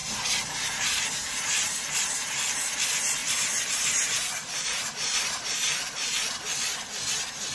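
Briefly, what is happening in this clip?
Steam cleaner hissing steadily out of a handheld brush nozzle rubbed over a cloth car seat.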